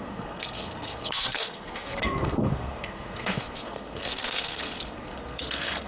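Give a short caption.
Handling noise from a tape measure and a glass-domed anniversary clock being moved about: irregular scrapes, rubs and light clicks.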